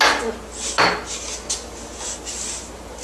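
A few sharp clicks and knocks of small hard objects, two louder ones within the first second and two fainter ones near the end.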